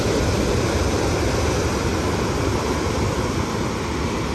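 Wind on the microphone over a steady rush of breaking surf.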